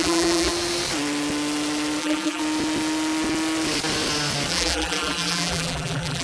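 Aprilia 125 race motorcycle's engine held high in the revs at racing speed, with wind rush over it. It cuts out briefly twice near the start, and its pitch steps down about a second in and again near the end.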